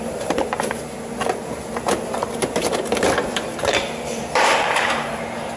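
Scattered clicks, taps and rustling from hands handling the car's plastic under-engine splash shield, with a short scraping rush about four and a half seconds in, over a faint steady hum.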